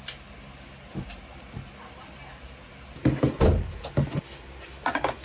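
Small bottles and other items being set down and moved on a desk: light knocks and clatters, a few faint ones early on, a loud cluster a little past halfway, then a few sharper taps near the end.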